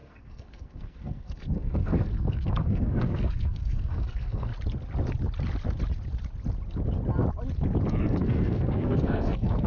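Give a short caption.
Wind buffeting the microphone in open water, a constant low rumble.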